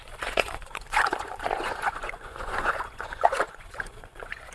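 Hands rummaging in a toy dump truck and pulling a toy out: irregular rustling and scraping with small plastic knocks.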